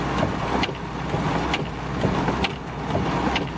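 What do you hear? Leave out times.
Heavy thunderstorm rain pelting a car's roof and windshield, heard from inside the cabin as a dense, loud patter of drops, with the windshield wipers sweeping the glass.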